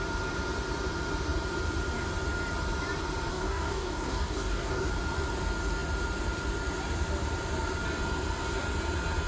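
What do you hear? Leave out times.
Steady low engine and road rumble heard from inside a moving bus.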